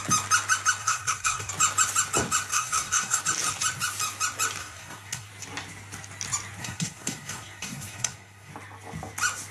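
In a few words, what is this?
squeaky toy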